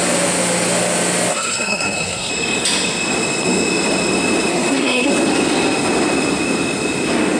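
New York City subway trains moving through the station with a steady rumble of wheels on track. After an abrupt change, a steady high-pitched tone rings over the rumble, with a sharp click about two and a half seconds in. Near the end the train noise cuts off suddenly, leaving the quieter hum of the platform.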